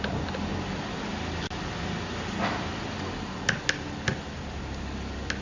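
A few short, sharp clicks, three close together about four seconds in, as a precision screwdriver works the tiny screws out of a phone's midframe, over a steady low hum.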